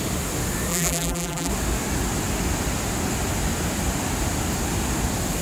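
Steady roar of a large waterfall, water crashing down over a rock drop.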